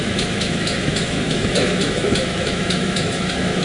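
Barber's scissors snipping, crisp uneven clicks about four a second, over a low steady hum in the shop.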